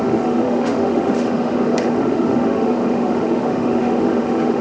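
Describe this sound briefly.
A steady low mechanical hum, with a few faint clicks of a knife and tongs on a wooden cutting board as grilled beef tenderloin is sliced.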